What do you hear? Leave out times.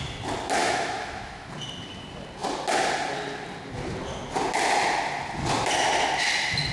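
Squash rally.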